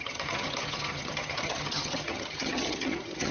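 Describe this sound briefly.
Bicycle drivetrain turned by hand in a work stand.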